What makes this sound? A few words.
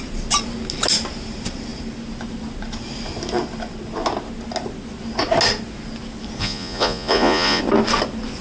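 sewing machine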